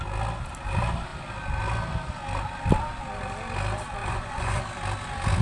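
JCB 3DX backhoe loader's diesel engine running as the machine drives with a loaded front bucket, a steady pulsing rumble. A sharp knock about three seconds in.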